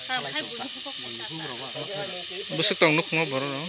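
A man talking steadily, with the loudest stretch about two and a half seconds in. A faint steady high hiss sits underneath.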